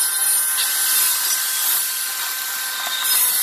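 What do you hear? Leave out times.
A hollow-chisel mortising machine running, its chisel plunging repeatedly into a wooden beam to cut a mortise.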